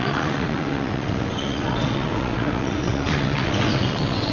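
Basketball game sounds on a hardwood gym court: the ball bouncing and a few short high sneaker squeaks, over a steady low hum and hall noise.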